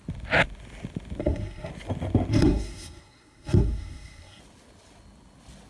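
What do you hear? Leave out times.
Rusty steel hatchet head being handled and set down on a wooden workbench: about half a dozen sharp knocks of metal on wood, with lighter rattling and scraping of the head against the boards between the first few.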